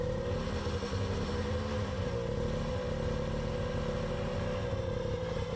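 Polaris RXL 650 three-cylinder two-stroke snowmobile engine running through its stock muffler, revved up and eased back a couple of times, with the revs kept below clutch engagement.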